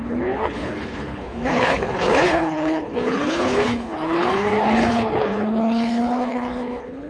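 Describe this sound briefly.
Two LS V8 drift cars sliding in tandem, their engines revving up and falling back over and over as the drivers work the throttle through the drift.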